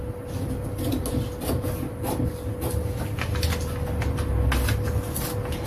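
Scissors cutting through a paper pattern piece: a run of quiet, irregularly spaced snips.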